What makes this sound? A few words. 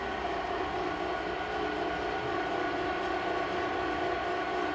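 horn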